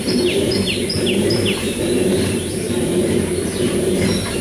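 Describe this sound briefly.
Ambience at a pond's edge.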